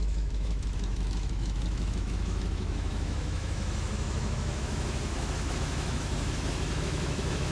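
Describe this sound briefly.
A car's engine running steadily.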